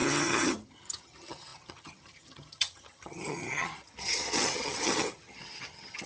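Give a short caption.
A person slurping glass noodles from a cup and chewing, with a series of wet slurps of varying length.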